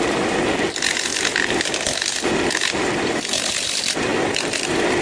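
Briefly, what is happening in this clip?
Wood lathe spinning a rough, bark-covered cherry branch while a gouge rough-turns it: an uneven cutting noise that comes and goes in short passes as the tool bites into the out-of-round wood, over the lathe's running.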